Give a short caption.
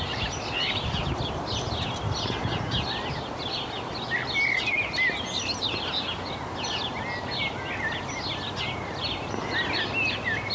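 Many birds singing outdoors, short high chirps and twitters following one another quickly over a faint steady background hiss.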